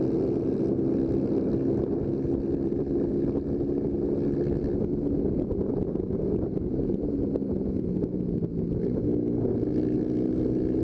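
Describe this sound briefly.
Small single-cylinder four-stroke motorcycle engine accelerating hard on board.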